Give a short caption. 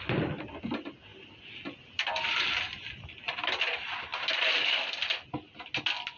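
Mealworm substrate with larvae and pupae shaken back and forth in a wire-mesh sieve: a dense, rapid rustling hiss of grains rubbing over the mesh, sifting out the pupae and large worms. It comes in bursts.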